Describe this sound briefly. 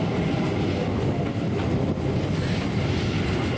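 Keikyu electric train arriving at a terminus platform and slowing to a stop.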